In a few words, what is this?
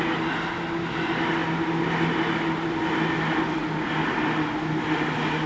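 train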